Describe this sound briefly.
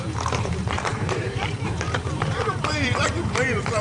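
Horses' hooves clopping on packed dirt as several ridden horses walk past, with a steady low hum underneath and the chatter of people talking.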